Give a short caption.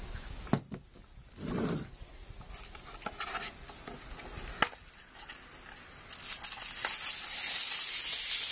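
Water poured in a steady stream from an electric kettle into a slow cooker's crock, splashing around a glass jar.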